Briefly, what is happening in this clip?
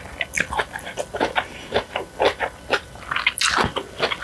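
Close-miked eating of spicy cold noodles and green onion kimchi: steady chewing and crunching in quick clicks.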